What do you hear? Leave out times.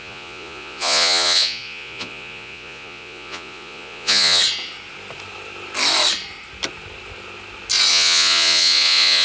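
A bench circular saw, its blade mounted straight on the motor shaft, runs steadily.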